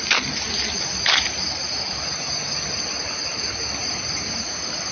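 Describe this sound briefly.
Steady, high-pitched chorus of insects droning continuously.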